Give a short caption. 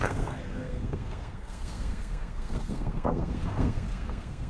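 Wind buffeting the microphone and water rushing along the hull of a sailboat under sail, a steady rumbling noise throughout.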